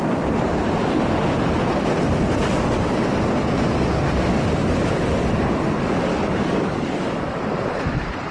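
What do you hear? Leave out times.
Rushing whitewater of a rocky river rapid, heard from a kayak running it, with water washing around the boat.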